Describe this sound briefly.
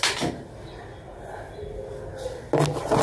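Handling noise from the recording phone.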